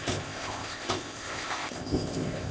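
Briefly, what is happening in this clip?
Crushed ice and milk being stirred in a large steel pot with a metal ladle: a steady sloshing, crunching noise with a few sharp clinks of ice and ladle against the pot, over a low rumble of street traffic.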